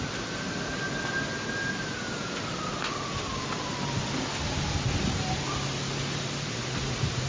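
Steady hiss of the propane burners under a heated Blackstone flat-top griddle, with a few light taps as slices of French bread are laid on it. A faint, thin, long tone holds and then slowly falls in pitch through the first half.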